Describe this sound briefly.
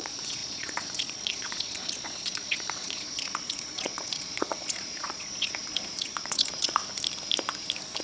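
ASMR mouth sounds close to the microphone: a dense, irregular run of wet clicks and smacks, like nibbling or chewing.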